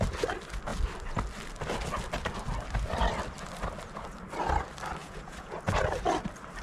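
A miniature horse and a Rhodesian Ridgeback play-fighting on grass: irregular scuffles and thuds of hooves and paws on the turf, in uneven bursts.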